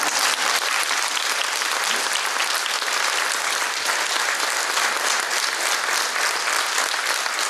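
Audience applauding: dense, steady clapping that sets in all at once and keeps up evenly.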